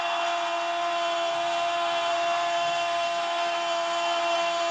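Steady noise of a large stadium crowd, with a sustained droning tone running unchanged over it.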